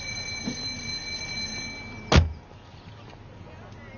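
A car door being shut once with a solid thump, a little over two seconds in.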